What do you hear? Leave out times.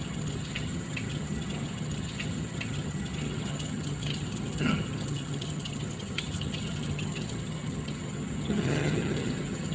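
Water running steadily from an outdoor tap and splashing over hands and skin, with a steady faint high whine underneath.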